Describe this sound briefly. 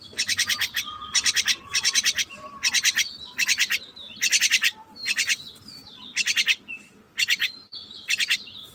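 Jungle myna calling from a hand perch.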